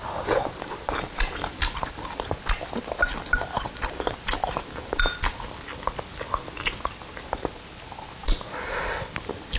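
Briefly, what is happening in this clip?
Close-up chewing and mouth sounds of a person eating soup.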